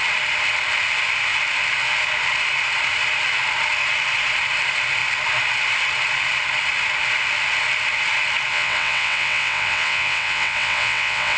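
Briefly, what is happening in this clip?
Steady wind and road noise of a 2012 Mercedes-Benz C250 Coupe driving at speed on a highway, an even hiss that does not change.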